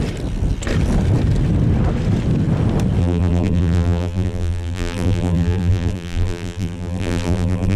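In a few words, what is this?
mountain bike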